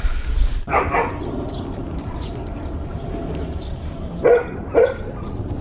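Borzoi dogs barking: one bark about half a second in, then a few short barks in the last second and a half.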